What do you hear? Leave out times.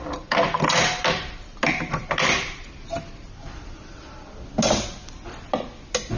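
A wooden toy kitchen's fridge being worked by hand: several bursts of clicking and clattering from its door and toy ice dispenser, with a metal cup knocking in the dispenser slot.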